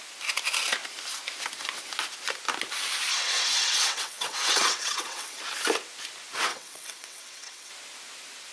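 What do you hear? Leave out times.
Cardboard phone box being opened by hand: a small knife blade cuts through the seal, and the inner tray slides out of its sleeve with a scraping rustle, among soft taps and rustles of cardboard.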